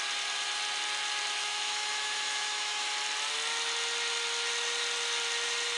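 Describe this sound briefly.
Electric drill running continuously, spinning a tube spool on its bit to wind fishing twine onto it. The motor whine holds steady.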